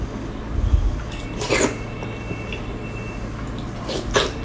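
Close-up wet eating sounds: sucking and slurping at a sauce-soaked piece of food, with a sharp wet slurp about two seconds in and a pair more near the end, and soft chewing between.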